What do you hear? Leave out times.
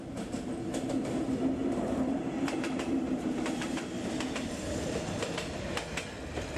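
Diesel locomotive hauling a long train of passenger coaches past at close range, the wheels clattering over the rail joints in a steady clickety-clack.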